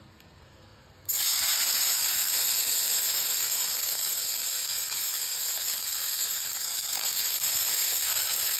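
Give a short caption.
Cut okra hitting hot refined oil in a kadai.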